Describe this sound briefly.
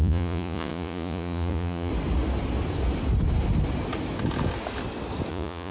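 Wind rumbling on the microphone outdoors, with a few soft low bumps.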